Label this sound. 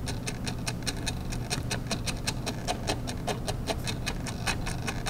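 sound sculpture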